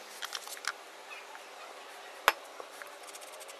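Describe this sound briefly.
Sharp, separate metallic clicks and taps, about a dozen scattered irregularly, of tools and parts being handled during work on a motorcycle kick starter.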